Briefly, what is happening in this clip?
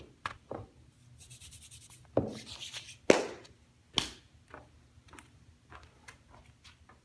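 Scattered light taps and knocks mixed with short rustling noises in a small room.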